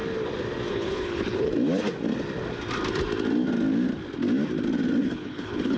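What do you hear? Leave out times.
Dirt bike engine being ridden hard over an enduro trail, its pitch rising and falling continuously as the throttle opens and closes.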